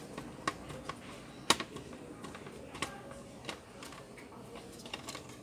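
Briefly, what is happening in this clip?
Scattered small clicks and taps of a screwdriver turning screws out of the plastic underside of a Toshiba Satellite C640 laptop.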